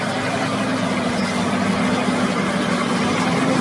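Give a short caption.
Lifted Hummer's engine running at low, steady revs as it crawls through deep mud, growing gradually louder as it comes closer.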